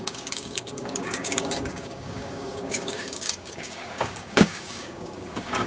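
Keys jangling and clinking, with scattered handling clicks, as a person climbs into a pickup's cab to start it; one loud sharp thump about four and a half seconds in.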